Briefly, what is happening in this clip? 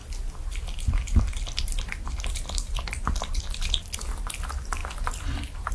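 White Pomeranian chewing and lapping rice cake and dumpling soup from a bowl: a steady run of irregular small wet clicks and smacks.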